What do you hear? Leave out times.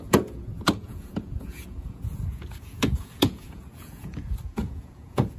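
Plastic clips of a Tesla Model Y's frunk cowl cover panel snapping into place as the panel is pressed down by hand.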